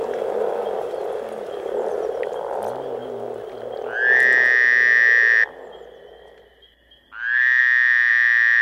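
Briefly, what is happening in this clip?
A dense chorus of many frogs calling together at a spring breeding site, a continuous low grunting din.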